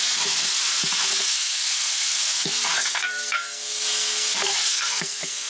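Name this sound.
frying food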